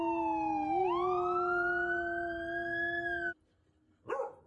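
Loud dog howling along with a siren, a high wailing tone that dips and then climbs about a second in over steadier lower tones; it cuts off suddenly about three and a half seconds in. A dog then barks twice near the end.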